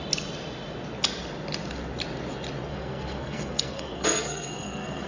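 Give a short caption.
Close chewing of crispy fried small fish, bones and all: scattered sharp crunches and mouth clicks.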